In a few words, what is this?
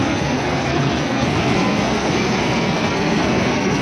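floodwater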